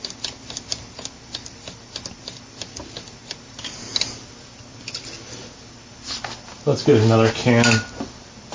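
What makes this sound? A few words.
switch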